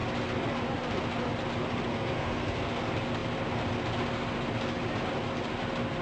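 Box-takeaway and pack-off conveyor line running: a steady mechanical clatter with a constant motor hum.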